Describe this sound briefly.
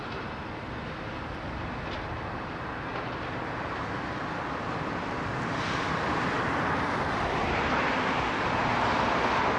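A vehicle passing by.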